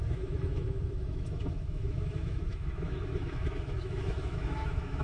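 Steady low rumble of riding a Segway D40X electric kick scooter: its wheels rolling over pavement, with wind buffeting the microphone.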